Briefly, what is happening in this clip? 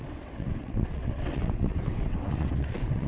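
Wind buffeting an action camera's microphone while a mountain bike rolls fast over a wooden boardwalk, with steady tyre rumble on the planks and a few short clicks and rattles from the bike.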